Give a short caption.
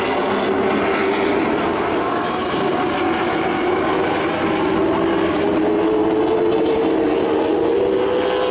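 Late model stock cars racing on a short oval: engines running hard in a continuous pack, their notes falling and rising again as the cars go down the straights and through the turns.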